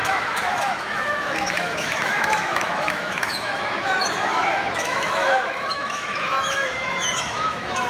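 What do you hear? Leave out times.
Basketball crowd shouting and cheering, with a basketball being dribbled on a hardwood court.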